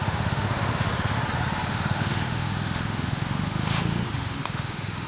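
A small engine running steadily in the background, a low pulsing hum, with a couple of faint clicks a little after the middle.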